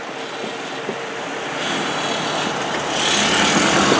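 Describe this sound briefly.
SA134 diesel railbuses running slowly on the track, engine and wheel noise with a few faint knocks.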